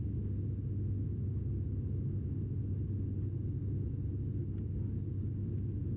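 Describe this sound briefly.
ATR turboprop airliner's engines and propellers droning steadily in flight, heard from inside the cabin beside the propeller: a loud, even drone with a deep, constant hum from the blades.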